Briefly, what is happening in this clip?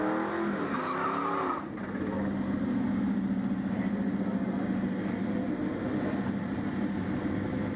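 Pontiac Trans Am's LS1 V8 revving hard through a burnout, its pitch rising and falling, with tyres spinning.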